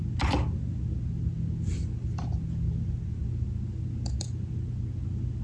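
A few scattered clicks at a computer keyboard and mouse: one sharp click about half a second in, then fainter ones, including a quick pair of clicks later on, over a steady low hum.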